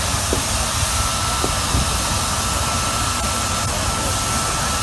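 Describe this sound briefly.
Charles Powis steam-belt-driven circular saw bench.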